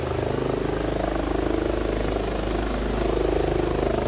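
Airbus H145 twin-turbine helicopter running loud and close, its rotor beating rapidly and steadily over the rushing noise of its downwash blowing dust.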